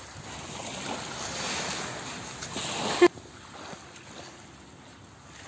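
Wind and surf noise on a beach, loudest for the first three seconds, then cutting off abruptly into quieter steady noise. A single short, sharp sound, the loudest thing here, comes just at that change.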